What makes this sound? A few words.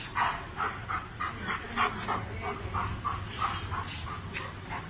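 dog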